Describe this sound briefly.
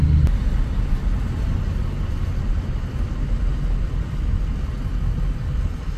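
Engine and tyre rumble of a car driving on a wet road, heard from inside the cabin.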